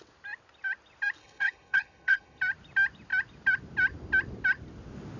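Turkey yelps: a run of about thirteen evenly spaced calls, roughly three a second, that stops about five seconds in. A low rumble builds near the end.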